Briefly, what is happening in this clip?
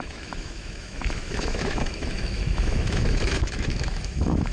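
Downhill mountain bike descending a dirt trail at speed: rumbling tyres on dirt and wind on the microphone, with frequent sharp clicks and knocks from the bike rattling over bumps.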